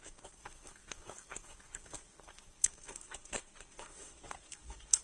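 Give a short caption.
Close-miked chewing of a mouthful of tuna kimchi stew with rice and kimchi: many small wet mouth clicks and light crunching, going on steadily.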